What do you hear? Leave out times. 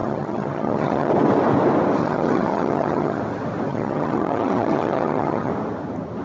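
Small Lake Michigan waves breaking and washing onto a sandy beach.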